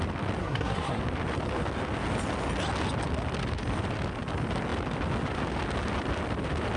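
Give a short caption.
Steady, loud wind noise buffeting the microphone, with the road and engine noise of a vehicle moving at speed.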